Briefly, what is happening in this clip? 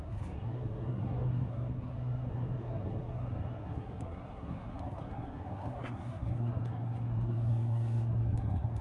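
A car engine idling with a steady, even hum, and a few faint clicks of handling over it.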